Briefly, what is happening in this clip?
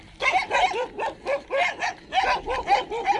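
Dogs barking.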